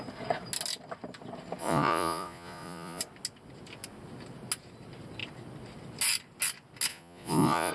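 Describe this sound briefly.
Ratchet wrench with an 18 mm socket on a front differential plug of a GM pickup, clicking in scattered short runs.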